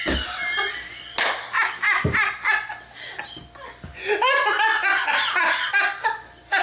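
A man and a woman laughing hard together in fits and bursts, with a single sharp knock about one and a half seconds in.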